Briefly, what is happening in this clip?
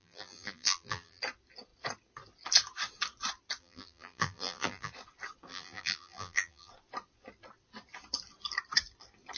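Close-miked chewing and wet mouth sounds of a person eating takeout orange chicken and fried rice, with scattered sharp clicks and crackles.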